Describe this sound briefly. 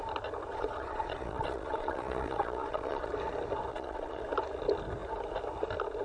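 Rough-trail ride heard from a handlebar-mounted camera.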